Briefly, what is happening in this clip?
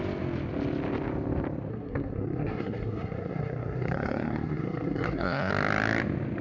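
Several ATV (quad) engines running on the road, their pitch rising and falling as the riders rev and shift.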